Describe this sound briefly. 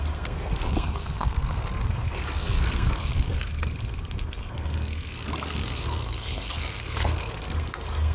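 Wind buffeting the microphone over water washing against shore rocks, with the whir of a Daiwa Fuego 3000 LT spinning reel being cranked.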